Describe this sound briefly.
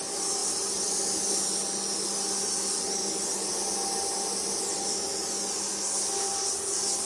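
Air blower hissing steadily as it dries a freshly sprayed water-based basecoat ahead of clear coat, the hiss shifting slightly in pitch now and then, over a steady low hum.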